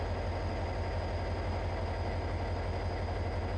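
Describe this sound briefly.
Diesel-electric freight locomotive idling with a steady low rumble, with two long blasts of a multi-tone air horn sounding a chord of several notes.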